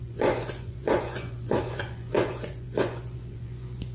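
Chinese cleaver slicing venison against the grain on a wooden cutting board: a steady run of strokes, each ending in a sharp knock of the blade on the board, about one every two-thirds of a second.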